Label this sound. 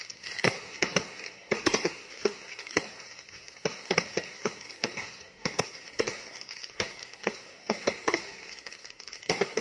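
fireworks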